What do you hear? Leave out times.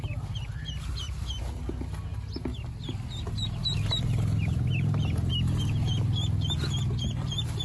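Newly hatched ducklings peeping.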